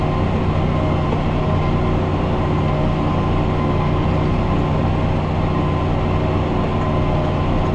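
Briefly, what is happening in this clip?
Fendt 828 Vario tractor's six-cylinder diesel engine running steadily, heard from inside the cab while it tows a compost spreader across the field: a constant low drone with a faint steady whine on top.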